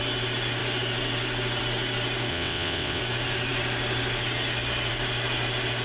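Small lathe running steadily, its electric motor humming evenly as the spindle turns a cast-plastic workpiece.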